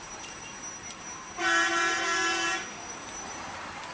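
A vehicle horn honks once, a steady single-pitched toot lasting about a second, heard from inside a car, with faint traffic noise otherwise.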